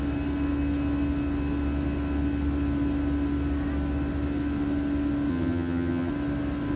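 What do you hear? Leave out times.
Cabin noise of an Airbus A320 climbing after takeoff, heard from a seat inside the cabin: a steady low rumble of engines and airflow with a steady hum and several fainter even tones above it.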